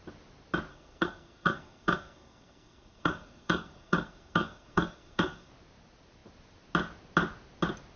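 Sharp wooden knocks, about two half a second in three runs of four, six and three, as a small Øyo axe is tapped to seat its head down onto a new wooden handle.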